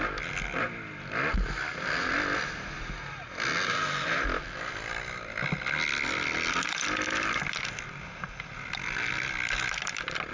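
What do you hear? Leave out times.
Motocross bike engine revving up and down through the gears as it races a dirt track, heard from an onboard camera, with wind buffeting and several sharp knocks from bumps and landings.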